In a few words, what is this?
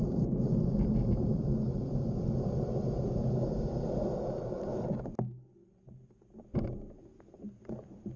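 wind noise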